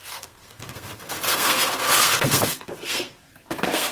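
Styrofoam packing piece rubbing and scraping against the cardboard box as it is lifted out. It is a rough rustle lasting about a second and a half, with a shorter one near the end.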